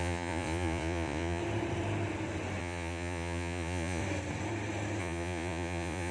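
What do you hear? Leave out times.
Komatsu hydraulic excavator's diesel engine running steadily while it digs and loads soil into a dump truck, with a few short knocks.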